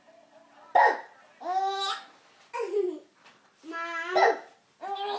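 Baby laughing in a string of short, high-pitched bursts, about five of them, the loudest and sharpest coming about a second in.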